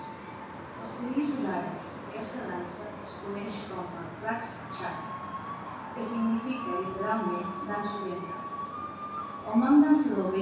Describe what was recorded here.
Dentro del Casal se celebra esta noche un espectáculo que también llega a escucharse afuera, mezclándose con el ambiente nocturno del campo y el tráfico distante en la carretera.